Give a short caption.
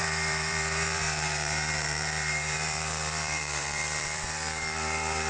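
Small grass-cutter engine, converted to drive a water pump, running steadily at speed, its pitch wavering slightly as it turns the pump impeller.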